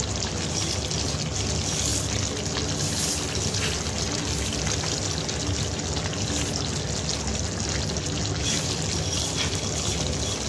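Chicken roast simmering in its thick gravy in a pot, a steady bubbling sizzle.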